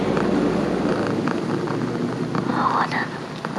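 Domestic cat purring softly while being scratched under the chin.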